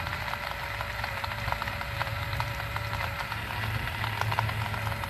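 Portable battery-powered personal blender running steadily, its small motor giving a constant hum and whine, with ice and strawberries clicking and rattling in the cup as they are blended.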